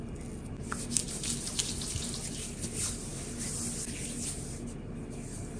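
Fingers scooping and squishing whipped body butter in a jar: a run of faint, soft crackles starting about a second in and going on irregularly, over a low steady hum.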